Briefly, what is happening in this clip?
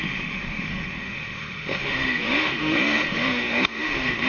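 Kawasaki KX250F's 250 cc four-stroke single-cylinder engine ridden hard on a motocross track, revving up and falling off again and again with the throttle.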